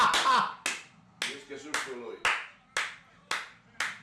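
A man laughing hard, then clapping his hands about seven times, roughly two claps a second, with laughter between the claps.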